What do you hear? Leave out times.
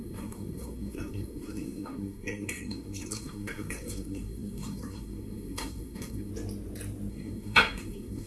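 Close-up chewing of soft pasta: many small wet mouth clicks and smacks.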